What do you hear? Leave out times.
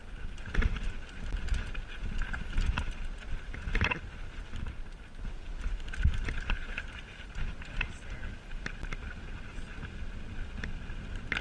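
Mountain bike riding down a rocky dirt singletrack: tyres running over dirt and stones with a steady high buzz, and sharp knocks and rattles from the bike as it hits rocks.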